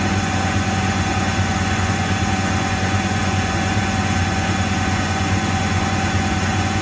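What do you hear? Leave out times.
Miele front-loading washing machine running its drum at a steady speed: a constant motor whine over a low, even rumble, with no change in pitch or level.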